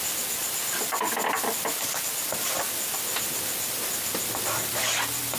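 Chalk on a blackboard as lines are drawn: a quick run of taps and scratches about a second in, a few scattered ticks, then two short scraping strokes near the end.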